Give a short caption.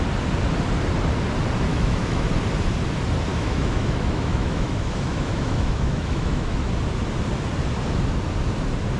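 Stormy ocean surf washing steadily with wind, a dense unbroken noise heaviest in the low end.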